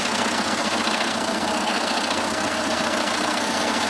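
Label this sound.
tractor engine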